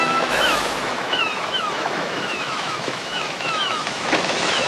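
Soft waterside ambience: a gentle wash of water with birds chirping in short, repeated calls, and a couple of light knocks near the end. The tail of an orchestral score fades out just at the start.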